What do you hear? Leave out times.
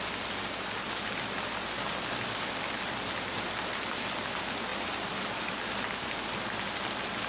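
Steady rain falling, mixed with the light scattered crackle of a wood fire burning in a fireplace.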